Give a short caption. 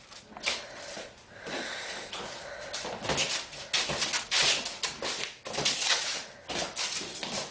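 Boxing gloves landing in quick, irregular hits during sparring, with vocal grunts and cries between the blows.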